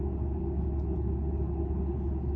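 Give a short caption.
Steady low background hum, unchanging throughout, with a few faint soft ticks.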